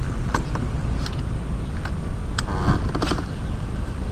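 A few light knocks and clicks over a steady low rumble, with a short scuffle about three seconds in.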